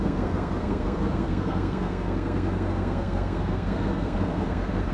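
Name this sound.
motorcycle engine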